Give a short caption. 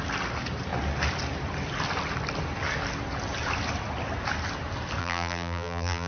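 Steady low rumble with a hiss over it: the ambient noise of a concrete underpass.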